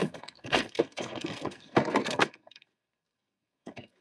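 Fishing gear and a landing net rattling and knocking against a boat as a bass is netted, in several bursts. The sound cuts off suddenly about two and a half seconds in, with one short knock near the end.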